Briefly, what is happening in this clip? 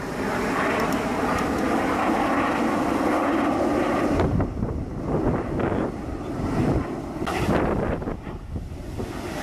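A formation of Aermacchi MB-339 jet trainers flying past.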